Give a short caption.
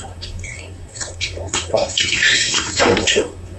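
Fingers squishing and squelching through wet rice and runny curry gravy on a steel plate, in short irregular bursts.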